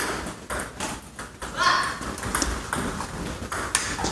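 Table tennis rally: the ball clicking off the table and the paddles in quick, irregular ticks, a few each second.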